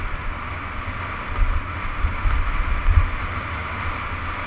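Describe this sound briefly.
Hardtail mountain bike rolling fast down a dirt road: wind rumbling on the camera microphone over a steady tyre noise on the gravel.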